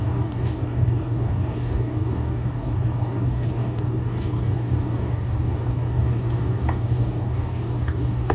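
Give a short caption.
Food sizzling in a frying pan on the stove.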